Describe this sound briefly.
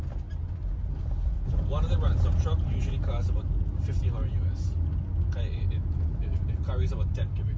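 Inside a moving car: a steady low rumble of engine and road noise while driving.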